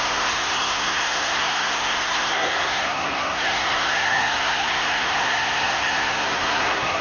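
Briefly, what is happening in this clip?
Stone-carving machines running in a workshop.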